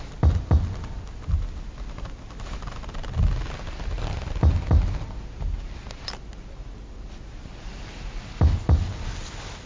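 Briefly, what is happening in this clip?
Pairs of short, low thuds.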